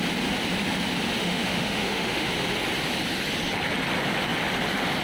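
A small waterfall: water pouring over a rock ledge and crashing onto rocks just below, a steady rushing.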